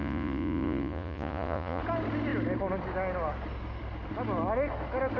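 Ducati 916's 90-degree V-twin engine running steadily at low revs in city traffic, with the rider talking over it.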